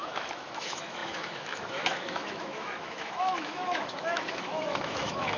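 High-pitched voices of youth players and spectators calling out across the field, the calls rising and falling mostly in the second half. Scattered sharp claps or clicks are heard throughout.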